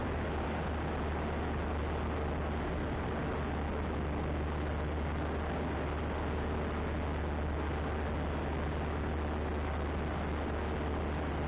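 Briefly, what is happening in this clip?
Light single-engine airplane's piston engine and propeller droning steadily in flight, heard from the cockpit.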